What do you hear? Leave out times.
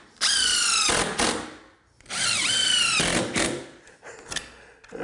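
DeWalt cordless impact driver driving screws through a wooden door jamb and its shims into the framing.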